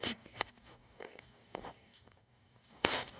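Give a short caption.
Handling noise from a handheld phone being carried: fingers rubbing and tapping near the microphone, scattered clicks and footsteps.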